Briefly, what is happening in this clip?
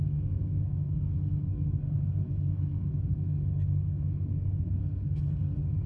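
Cabin noise of an Airbus A350-1000 taxiing.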